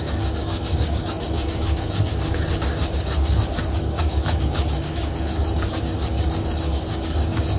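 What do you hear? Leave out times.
Gloved hand rubbing polishing paste back and forth over a plastic revolver grip panel.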